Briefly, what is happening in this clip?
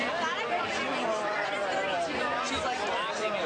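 Crowd chatter: many voices talking at once, none standing out.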